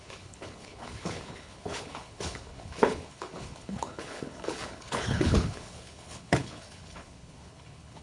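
Footsteps and scuffs on a concrete floor with light handling knocks, one louder low scuff about four and a half seconds in.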